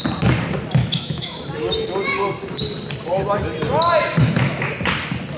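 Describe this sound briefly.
Basketball bouncing on a wooden sports-hall floor during live play, with sharp irregular thuds among indistinct shouting and talk from players and spectators, all echoing in the large hall.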